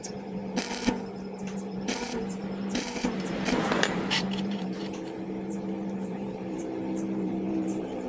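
Stick (arc) welder tacking a steel motorcycle chain to a steel plate: three brief sputters as the electrode is struck, then about a second of crackling arc about three and a half seconds in. A steady low hum runs underneath.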